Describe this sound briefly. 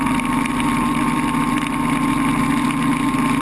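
A multirotor drone's electric motors and propellers, heard from a camera mounted on the drone, running steadily as it flies home and descends under automatic return-to-home. A constant hum with a high whine that drifts a little in pitch.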